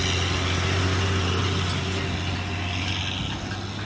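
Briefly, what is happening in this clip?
Heavy truck engine running.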